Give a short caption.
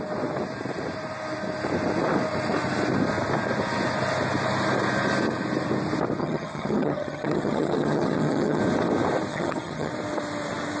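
John Deere 764 High Speed Dozer's 6.8 L diesel engine running under load as the dozer pushes and grades dirt with its blade, with wind noise on the microphone.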